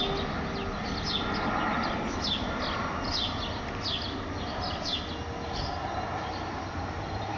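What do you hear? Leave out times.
Steady rumble of an Airbus A320-232's IAE V2500 jet engines as the airliner passes overhead on approach.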